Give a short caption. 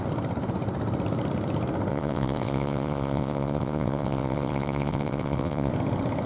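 Motorized outrigger fishing boats running steadily under engine power as they come in toward shore: a constant engine drone over a dense noise bed.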